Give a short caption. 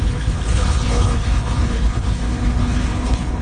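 A bee buzzing as it flies close by among the flowers.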